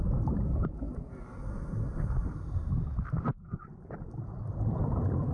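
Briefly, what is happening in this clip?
Scuba diver breathing through a regulator underwater: hissing inhalations alternating with low bursts of exhaled bubbles.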